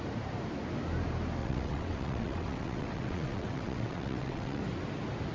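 Steady rushing of Burney Falls, a continuous even roar of falling water with no breaks.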